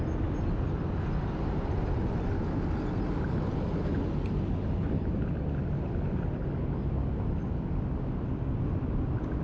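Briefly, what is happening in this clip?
Steady rumble of traffic and wind noise on the microphone while riding an electric scooter in city traffic.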